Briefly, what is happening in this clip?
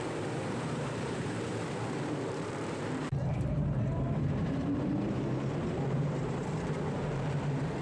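Dirt-track race cars running at speed, a dense mass of engine noise.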